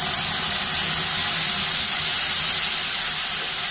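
Dal cooking water poured into a hot oiled aluminium kadai of sautéed vegetables, hitting the pan with a steady hiss and sizzle.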